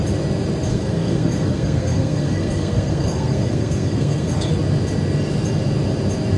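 Steady running noise of a moving Indian Railways passenger train, heard from an open coach doorway: an even rumble of wheels on rails, with faint ticks about twice a second.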